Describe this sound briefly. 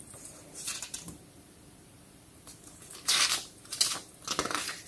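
Pages of a small paper storybook being turned and handled: crisp paper rustles in two spells, with a quieter stretch between them.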